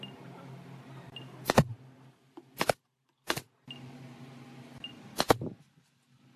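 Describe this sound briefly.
DCA pneumatic brad nailer firing brads into the corners of a pine frame.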